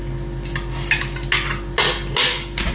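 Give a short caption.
Metal fork clinking and scraping against a glass baking dish: a dozen or so sharp clinks at irregular intervals.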